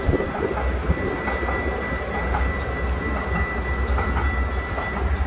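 Electric CTrain light-rail train running past: a steady low rumble of wheels on rail, with a steady high whine.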